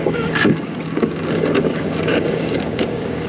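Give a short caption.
Small scooter engine idling steadily.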